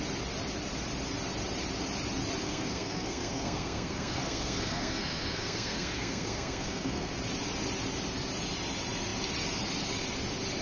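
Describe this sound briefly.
Mazak laser tube-cutting machine cutting steel tube: a steady, loud hiss.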